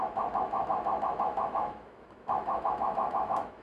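FoxAlien CL-4x4 CNC router's Z-axis stepper motor jogging the spindle up and then down: two runs of a pulsing whine, about seven pulses a second, the first about two seconds long and the second about a second, with a short pause between.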